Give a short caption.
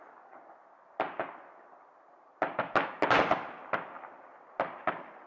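Aerial firework shells bursting in a display.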